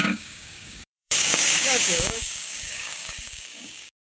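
Sliced pork belly sizzling in a hot wok as its fat renders out. The sizzle breaks off for a moment about a second in, then comes back louder and slowly fades.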